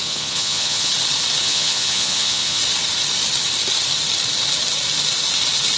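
Christmas trees burning in a fire pit: a faint, steady hiss with no distinct crackles.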